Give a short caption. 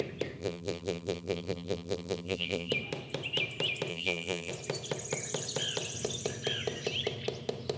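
Songbird chirping throughout.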